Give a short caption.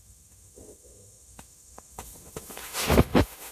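Handling noise from a phone being moved around.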